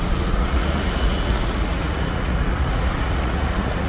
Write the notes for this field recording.
Environmental sounds, Motorcycle sound, Traffic Sound, Binaural recordings, Zoom H4n+ Soundman OKM II